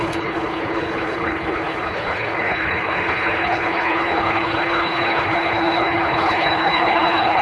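Jet airliner engines running: a steady whine over a broad rumble, growing slightly louder in the second half.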